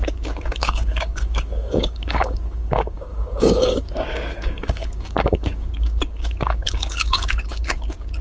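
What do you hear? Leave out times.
Close-miked biting, crunching and chewing of a crispy fried cake with a soft, stretchy white filling: many sharp crunches in quick succession throughout. A low steady hum runs underneath.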